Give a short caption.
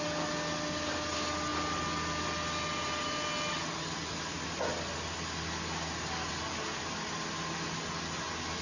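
Woodmaster WM-1325RS CNC router running, its spindle machining a wood panel under the dust-extraction hood.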